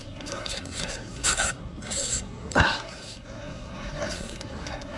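Spinning reel being cranked in short, irregular spurts while playing a hooked carp, its mechanism rattling and scraping. A single sharp knock comes about halfway through.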